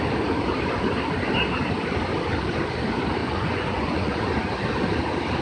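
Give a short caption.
Water rushing over a dam's curved weir in a steady, unbroken wash of sound, heaviest in the low end.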